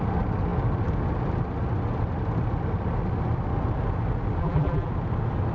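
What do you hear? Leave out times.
Steady road and engine noise inside a car's cabin at freeway speed.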